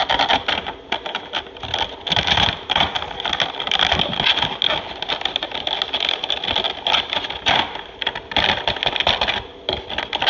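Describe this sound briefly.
Stiff clear-plastic packaging tray being slid out of a cardboard box and handled: irregular clicking, crackling and rustling.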